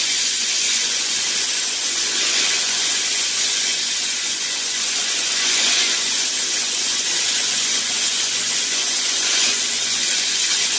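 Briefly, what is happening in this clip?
Sandblast cabinet nozzle blasting 80-grit aluminum oxide at 80 PSI onto a PVD-coated gun barrel: a steady hiss of air and abrasive, working to strip the hard coating.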